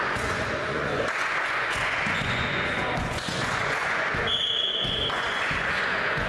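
Echoing indoor volleyball-hall ambience between rallies: voices of players and spectators chattering with scattered knocks on the wooden floor, and a brief high-pitched tone about four and a half seconds in.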